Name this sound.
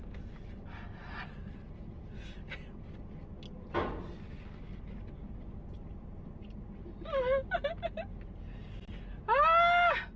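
person eating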